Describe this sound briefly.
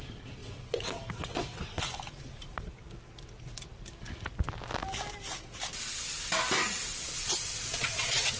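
Mung dal boiling hard in a clay pot, its froth bubbling and popping with scattered crackles.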